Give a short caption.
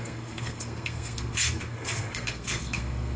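Plastic dome-camera housing being twisted by hand as its outer locking ring is tightened.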